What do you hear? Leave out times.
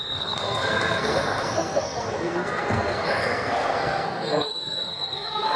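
Basketball game in a gym: a ball bouncing on a hardwood court under a steady mix of players' and spectators' voices.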